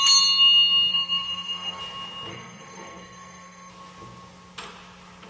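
A small bell struck twice in quick succession, ringing and dying away over about three seconds, typical of the bell rung to signal that Mass is beginning. A single sharp knock about four and a half seconds in.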